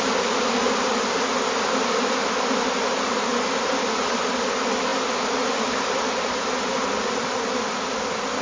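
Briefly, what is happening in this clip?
A honeybee swarm buzzing as it settles into a hive box: a steady, dense hum of many bees in flight.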